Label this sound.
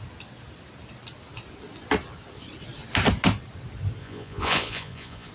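model building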